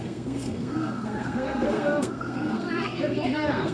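Indistinct conversation in Vietnamese, with people talking at a distance.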